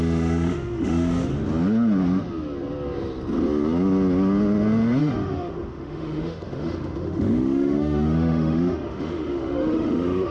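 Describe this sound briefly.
Two-stroke KTM enduro dirt bike engine revving up and down over and over as the throttle is opened and closed.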